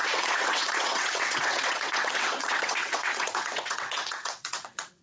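Audience applauding, the clapping thinning out to a few last separate claps before the sound cuts off abruptly near the end.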